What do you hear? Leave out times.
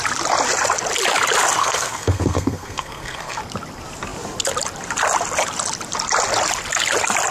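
Kayak being paddled.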